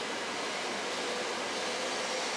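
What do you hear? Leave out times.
JR Central 300 series Shinkansen train pulling out slowly: a steady rushing hiss of the train's equipment.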